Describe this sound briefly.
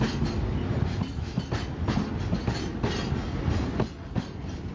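Crude-oil tank wagons of a freight train rolling past close by: a steady low rumble with a continual clickety-clack of wheels over the rail joints.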